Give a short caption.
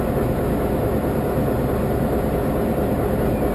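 Taiwan Railways diesel locomotive standing with its diesel engine idling, a steady, unchanging engine drone.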